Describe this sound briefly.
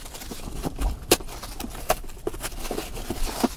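Plastic shrink wrap being torn and peeled off a cardboard box, crinkling in scattered, irregular crackles.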